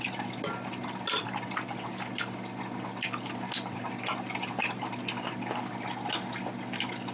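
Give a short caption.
Close-miked eating sounds.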